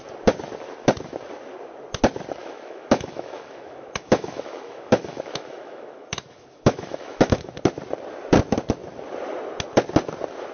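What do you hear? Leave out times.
Fireworks going off.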